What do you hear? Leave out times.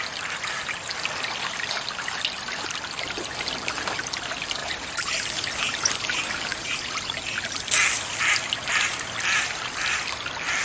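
Mallards at the water: bathing splashes under runs of evenly spaced duck quacks.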